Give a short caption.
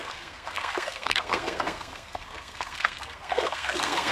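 Dogs wading and splashing through a shallow stream, water sloshing and spraying in repeated surges over the running stream.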